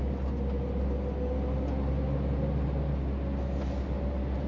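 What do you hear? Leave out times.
Scania truck's diesel engine running steadily, heard inside the cab while driving, its pitch slowly rising and falling with engine speed. A few faint clicks sound now and then over the drone.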